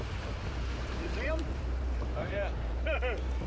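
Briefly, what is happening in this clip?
Electric fishing reel winding in a heavy fish from deep water, its motor giving a steady thin whine over a loud low rumble of boat engine and wind on the microphone.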